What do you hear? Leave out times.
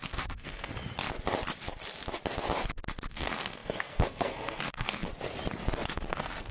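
Aerial fireworks bursting overhead one after another in a continuous barrage: loud bangs in quick succession mixed with crackling, with no let-up.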